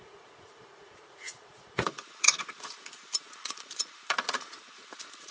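Metal putty knife and spatula clinking and scraping against a tin of body filler as the filler is scooped out, starting with a sharp knock about two seconds in, followed by a run of irregular clicks.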